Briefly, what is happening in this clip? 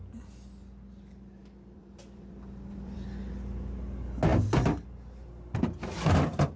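Several knocks and thuds of a door being handled.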